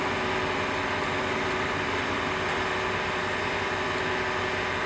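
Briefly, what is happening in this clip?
An engine of site machinery idling, a steady hum with several held tones and no change in speed.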